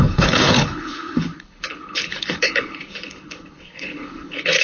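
Metal parts clanking and scraping as an ODES 800's CVT drive variator is taken apart and off its shaft. A loud clatter comes at the start, then scattered light clicks, and a short rattle near the end.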